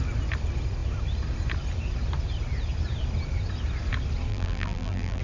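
Outdoor ambience: a steady low rumble of wind on the microphone, with scattered short bird chirps and whistles over it.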